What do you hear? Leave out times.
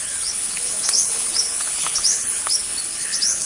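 Steady high-pitched insect drone with many short rising chirps scattered through it, and a few faint clicks.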